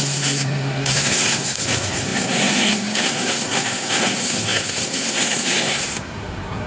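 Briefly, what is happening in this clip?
Metal being worked in a workshop: a harsh rasping, grinding noise over a steady low hum.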